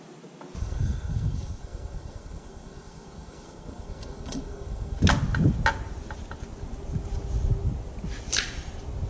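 Uneven low rumble of wind on the microphone, starting about half a second in, with a few sharp metallic clicks around the middle and near the end from tools being worked on the underside of the Rotax 912 iS engine.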